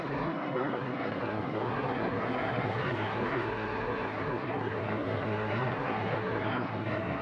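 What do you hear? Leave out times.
Eurocopter Puma helicopter holding close overhead while carrying a heavy slung load, its rotors and turbine engines making a loud, steady drone over a constant low hum.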